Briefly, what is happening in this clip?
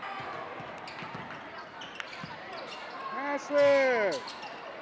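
Live basketball game sound in a gym: a ball bouncing on the hardwood in scattered knocks over a low crowd murmur.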